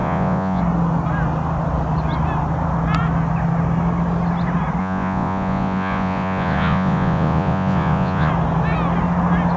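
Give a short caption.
A flock of gulls calling, many short overlapping cries throughout, over the steady low drone of a tractor engine pulling a plough.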